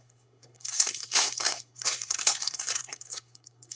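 Foil hockey card pack wrapper crinkling and tearing as it is ripped open, in two stretches of about a second each.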